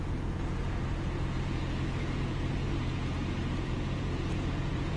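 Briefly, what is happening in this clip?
A motor vehicle running with a steady low engine-and-road hum that stays even throughout.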